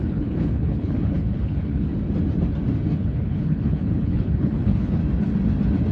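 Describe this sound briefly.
Freight cars of a mixed manifest train (tank cars, boxcars and autoracks) rolling past, a steady low rumble of steel wheels on the rails.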